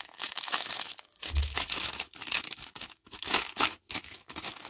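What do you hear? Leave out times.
Plastic cellophane wrapper of a Panini Prizm cello pack of trading cards crinkling and tearing as it is ripped open by hand, in crackly bursts with brief pauses.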